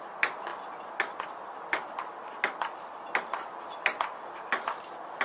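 Table tennis ball clicking in a steady back-and-forth rally, a sharp tick about every three quarters of a second, often as a quick pair of a bounce on the table and a bat hit.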